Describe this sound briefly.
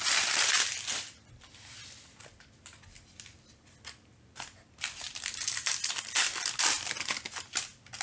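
Foil wrappers of Panini Mosaic football card packs being torn open and trading cards being slid and sorted by hand.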